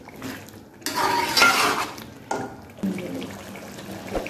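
Flat metal rice spoon stirring and scraping chicken pieces in thick masala inside an aluminium pot, with clinks of metal on the pot. The loudest scraping comes about a second in.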